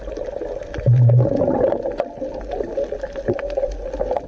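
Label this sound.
water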